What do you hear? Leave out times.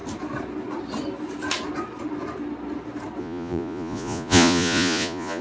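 Knife slitting the packing tape on a large cardboard box.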